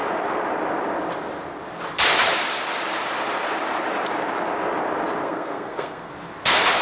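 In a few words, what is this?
rifle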